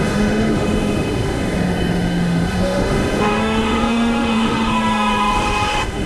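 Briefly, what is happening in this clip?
Kawasaki Z1000SX inline-four engine running, its pitch rising and falling repeatedly with the throttle, over a steady rush of wind and road noise.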